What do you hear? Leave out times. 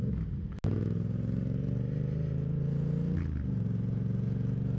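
Yamaha MT-07's parallel-twin engine running steadily while the bike is ridden.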